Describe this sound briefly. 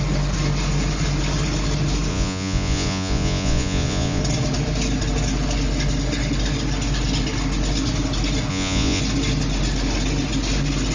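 GM Performance Parts 502 cubic-inch big-block V8 in a 1967 Chevrolet Camaro RS/SS, idling steadily and loud.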